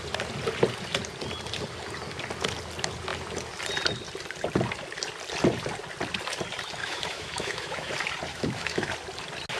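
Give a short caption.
Kayak paddles dipping and splashing, with water lapping against the plastic hulls of sit-on-top kayaks: many small, irregular splashes and knocks over a steady wash of water.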